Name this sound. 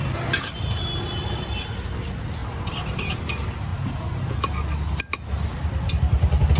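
spatula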